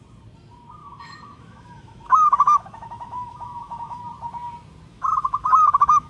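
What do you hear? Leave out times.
Zebra dove (perkutut) singing.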